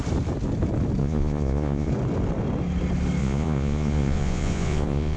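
Outboard motor running steadily, pushing a small boat along at trolling speed, with wind buffeting the microphone and water rushing past the hull. The motor's hum gets stronger about halfway through.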